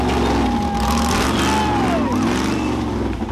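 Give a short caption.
Off-road rock-racing buggy engine revving hard in repeated bursts, its pitch rising and falling as it climbs a rock ledge, with spectators' voices shouting over it.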